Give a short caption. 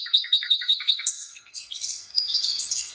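Nightingale singing a run of varied phrases: fast trills and strings of rapidly repeated notes.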